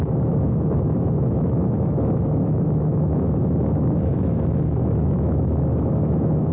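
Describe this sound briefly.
Yellow biplane's piston engine and propeller running steadily at low power while the aircraft taxis on the ground, a constant low drone with no change in pitch.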